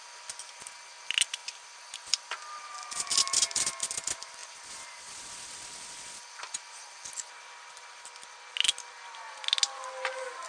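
Tools and parts being handled on a bare aluminium LS V8 engine block on a stand: scattered metallic clicks and knocks, a brief hiss about five seconds in, and a few short falling squeaks.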